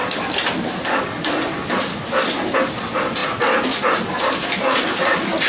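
Three-and-a-half-week-old Goldador puppies making small grunts and whimpers as they play-wrestle, with irregular scratching and rustling of paws on a plastic floor sheet. A louder rustle comes near the end.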